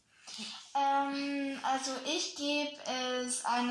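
A girl singing a run of long held notes with no instrument beneath, starting about a second in.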